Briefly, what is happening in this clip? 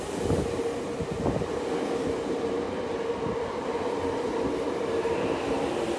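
Eidan 8000 series subway train running through an underground station platform without stopping. Its wheels knock rapidly over the rails.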